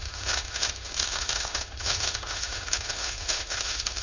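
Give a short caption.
Clear plastic bag crinkling and crackling as hands pull it open.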